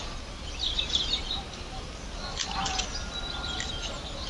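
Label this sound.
pruning shears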